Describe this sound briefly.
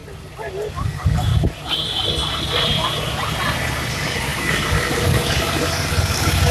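Voices of people talking mixed with road traffic: motorcycles and vehicles passing.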